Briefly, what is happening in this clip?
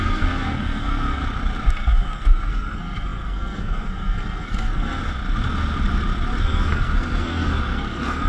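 Dirt bike engine running as the bike is ridden along a rough dirt trail, heard from on the bike itself.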